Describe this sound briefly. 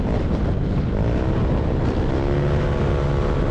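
Heavy wind rushing over the microphone of a Honda LEAD125 scooter at speed, with the drone of scooter engines underneath.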